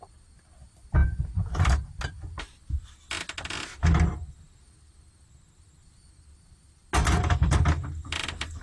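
Kitchen handling clatter: a few knocks as bottles are set down on a shelf, then the metal frying pan being shifted on the gas hob's wire pan support, with the loudest rattle of pan on metal grate near the end.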